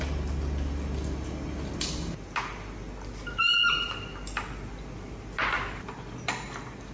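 A baby monkey gives one short, high-pitched squeak about three and a half seconds in. Scattered light clinks of chopsticks and spoons against bowls run around it.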